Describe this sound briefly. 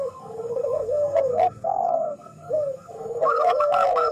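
A dove-call lure recording mixing spotted dove, zebra dove and ringneck dove.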